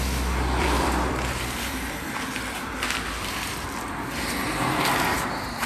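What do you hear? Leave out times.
Footsteps on artificial turf and handheld camera handling noise as someone walks around a parked scooter.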